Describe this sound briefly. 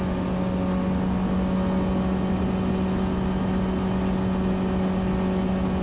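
Kawasaki Z900's inline-four engine through an Ixil SX1 full exhaust system, running at a steady pitch under way.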